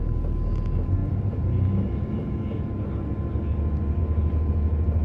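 Cabin running noise of a former FEVE series 2900 metre-gauge train in motion: a steady low rumble of wheels on rail, heavier after about a second and a half, with a thin steady high tone above it.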